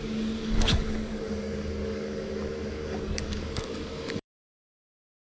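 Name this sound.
fishing reel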